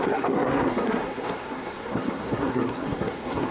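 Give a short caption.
Thunder over rain.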